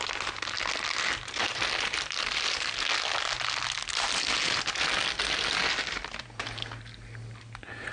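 Plastic parts bags crinkling and rustling as hands rummage through them, for about six and a half seconds, then quieter handling.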